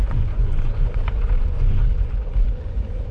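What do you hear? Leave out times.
Bicycle riding along a gravel track: a steady, heavy low rumble with a few sharp clicks.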